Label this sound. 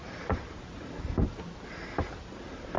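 knocks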